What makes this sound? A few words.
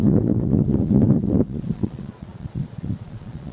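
gunshot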